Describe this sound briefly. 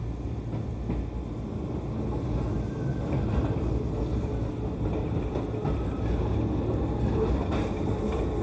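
Electric commuter train running on the rails, heard from just behind the driver's cab: a steady rumble of wheels and running gear that grows gradually louder.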